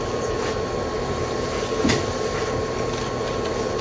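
Steady room hum and hiss with a faint constant high whine running under it, and one brief faint rustle or click about one and a half seconds in.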